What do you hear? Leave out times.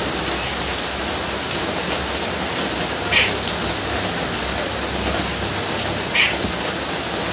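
Steady rain falling, an even hiss throughout.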